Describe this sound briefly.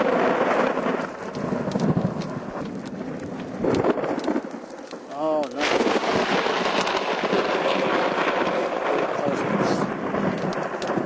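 Thunder rolling in long rumbles that swell and fade several times, with rain falling.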